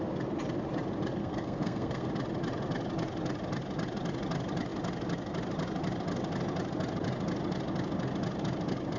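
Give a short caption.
KTMB YDM4 diesel-electric locomotive's six-cylinder ALCO 251 engine running loud and steady with a fast firing beat, heard close from the locomotive, working hard enough to throw thick black exhaust smoke.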